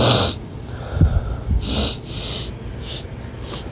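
A person breathing heavily close to the microphone: several short, hissy breaths, with a low thump about a second in.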